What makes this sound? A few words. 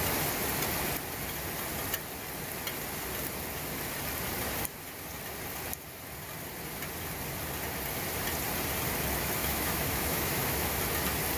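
rain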